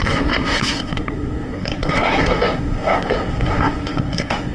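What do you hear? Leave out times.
Handling noise from a webcam being picked up and turned around.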